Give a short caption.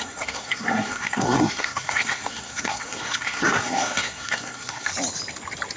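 Pigs, a sow with her small piglets, grunting faintly: a few short grunts spread out with quiet between them.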